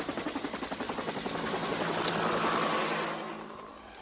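Helicopter rotor beating in rapid, even pulses, swelling and then fading away near the end.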